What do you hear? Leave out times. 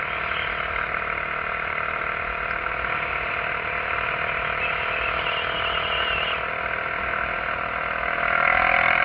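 SYM XS125-K motorcycle's single-cylinder four-stroke engine running steadily while riding, with wind rumbling on the microphone.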